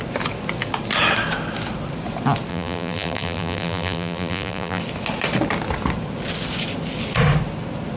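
Cellophane shrink wrap being torn and peeled off a cardboard trading-card prerelease box, crinkling with scattered clicks and taps. A heavier knock comes about seven seconds in.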